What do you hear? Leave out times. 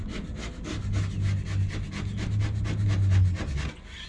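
Hand paint scraper dragged in quick repeated strokes along a boat hull, scraping off antifouling bottom paint softened by a chemical stripper.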